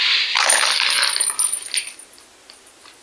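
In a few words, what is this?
jingle ball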